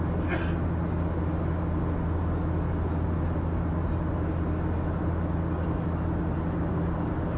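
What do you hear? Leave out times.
Steady cabin drone inside a Boeing 737-800: the hum of the engines and air systems at a constant level, with a low hum and a faint steady whine.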